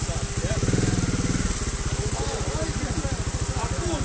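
Trials motorcycle engine idling with a steady, rapid beat, a little fuller for a moment about a second in.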